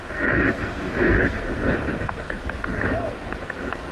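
Two short breath-like rushes close to the microphone, a little under a second apart, then quieter snow-and-wind background with a brief faint squeak near the end.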